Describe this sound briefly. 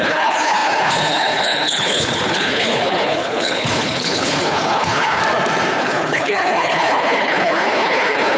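Sports shoes squeaking repeatedly on a sports-hall floor during an indoor football game: many short, high squeals come one after another. The ball is kicked and bounces, and players' voices are heard, all echoing in the large hall.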